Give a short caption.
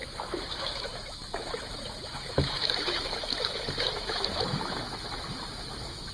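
Kayak paddling on calm river water: water trickling and splashing off the paddle.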